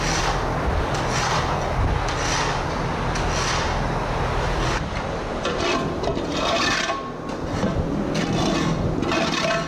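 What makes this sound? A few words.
scraping tool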